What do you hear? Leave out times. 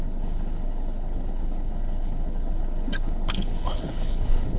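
A car idling in traffic with a low steady hum.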